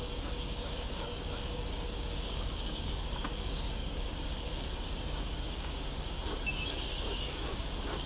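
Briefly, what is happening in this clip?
Steady outdoor background of a low rumble and a high insect hiss around an open beehive.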